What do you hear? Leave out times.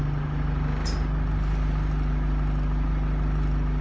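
Bus engine and drivetrain running steadily, heard from inside the passenger cabin as a constant low drone.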